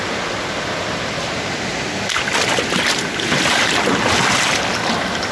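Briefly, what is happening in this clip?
Shallow river water running over rocks in a steady rush.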